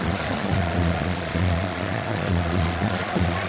Ramblas, Barcelona, Spain - Papeles Demonstration
Demonstration of people "without papers" Drums, cheering. Sony MS mic